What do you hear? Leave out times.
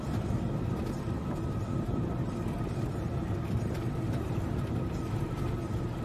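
Motor vehicle engine running steadily with road rumble, heard from on board while moving.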